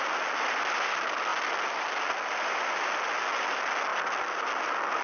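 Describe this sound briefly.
Steady, even rush of airflow and engine heard from the seat of a motorized hang glider (trike) in flight.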